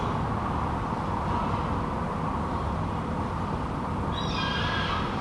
PUHU Otel, Kadıköy, İstanbul, Turkey - 922 AB sunday morning atmosphere
Sunday morning atmosphere recorded from a window of a hotel room (2nd floor).
AB stereo recording made from internal mics of Tascam DR 100 MK III.